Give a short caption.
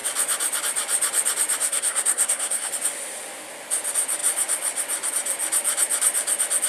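Pencil shading on paper: fast back-and-forth scratching strokes in long runs, broken by a few short pauses.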